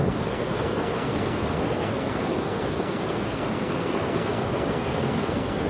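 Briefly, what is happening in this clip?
Mountain stream rushing over rocks, a steady wash of white water.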